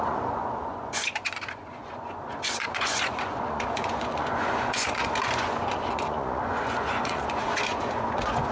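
Brief scratchy scraping and crinkling at the wet painting surface, in four short clusters over a faint steady background.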